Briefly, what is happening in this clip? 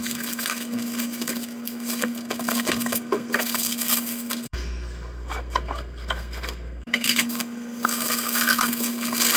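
Plastic packaging bag rustling and crinkling as a grow-light panel and base are unwrapped and handled, with scattered light knocks and clicks.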